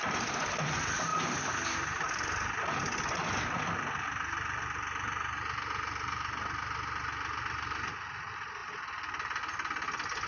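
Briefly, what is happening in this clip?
Eicher 333 tractor's three-cylinder diesel engine running with a steady knocking clatter while its hydraulic tipping trolley dumps stone chips.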